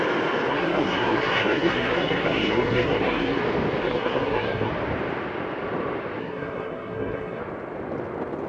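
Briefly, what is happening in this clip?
Twin-engine widebody jet airliner on final approach with gear down: a steady rush of engine noise with high whining tones.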